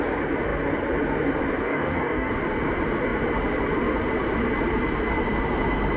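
Heathrow Express Class 387 electric train pulling into a tunnel platform. The wheels and motors make a loud, steady rumble, and a high whine grows clearer toward the end.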